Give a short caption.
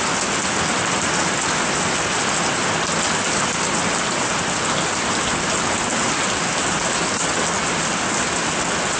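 Steady rainfall: an even hiss of rain with many small drop ticks, unchanging throughout.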